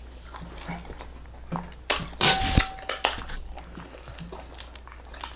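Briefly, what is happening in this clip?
A person chewing and biting pieces of fried liver, with moist mouth sounds and small clicks throughout. A few louder sharp knocks stand out.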